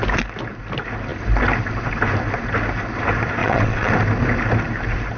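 Surfski being paddled hard with a wing paddle: blades catching and pulling through the water stroke after stroke, with water rushing along the hull and wind buffeting the microphone. A few short sharp clicks stand out.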